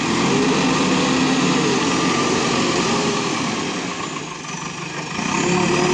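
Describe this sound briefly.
JCB 3DX backhoe loader's four-cylinder diesel engine running under load, its sound swelling several times as the machine works the backhoe arm and drives over loose soil. A few sharp knocks stand out.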